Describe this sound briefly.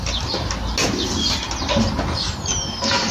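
Small birds chirping and twittering in bursts, with a few sharp knocks from 18mm plywood panels being handled and stood against each other.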